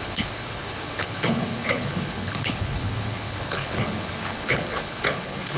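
Scattered light clicks and taps of hands at work as charcoal in a Weber kettle grill is being lit, with one louder short burst of noise near the end.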